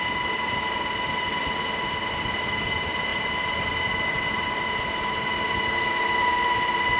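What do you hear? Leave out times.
UH-60 Black Hawk helicopter in flight, heard from inside the cabin with the door open.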